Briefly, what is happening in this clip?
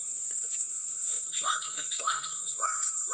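Insects droning steadily on one high note.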